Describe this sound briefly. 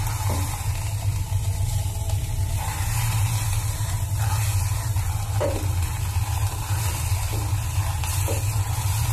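Hard bird lime and a little coconut oil sizzling with a steady hiss in a tin milk can over a gas burner, heated to soften the lime, while a stick stirs it and knocks against the can's sides now and then.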